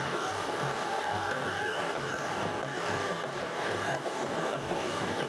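Several two-stroke petrol chainsaws running together: a steady high whine with many scattered sharp clicks.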